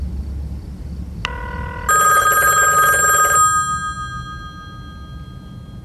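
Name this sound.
telephone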